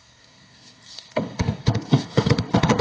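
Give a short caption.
Rapid keystrokes on a computer keyboard, coming in several bursts of clicks with short pauses between.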